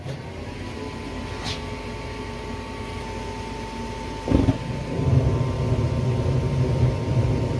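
Older furnace starting up on a call for heat. A motor spins up to a steady whine, then about four seconds in there is a thump, followed by a louder low rumble as the burner fires.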